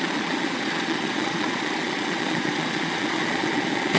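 Countertop food processor running steadily, its blades pureeing walnuts, soaked bread, garlic, cheese and olive oil into a thick paste. It gets louder near the end.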